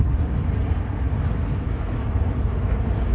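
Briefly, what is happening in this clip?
Two ALCO diesel-electric locomotives hauling a train, heard from a distance as a low, steady engine rumble.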